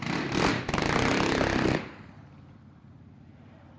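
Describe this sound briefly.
Yamaha Raptor 660 quad's single-cylinder four-stroke engine running and being revved hard in repeated throttle bursts.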